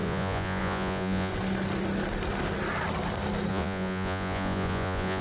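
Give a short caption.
Loud wind rush buffeting the microphone on a motorcycle at road speed, with the bike's engine humming steadily underneath.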